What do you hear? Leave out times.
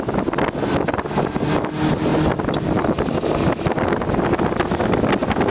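Wind buffeting the microphone inside the open-top twin-turbo 5.0 V8 Fox-body Mustang as it cruises, with its engine and road noise underneath.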